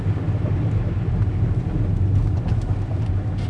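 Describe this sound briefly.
Car driving along a snow-covered street, heard from inside the cabin: a steady low engine and road rumble.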